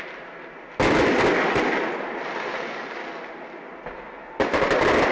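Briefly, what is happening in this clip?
Aerial fireworks bursting.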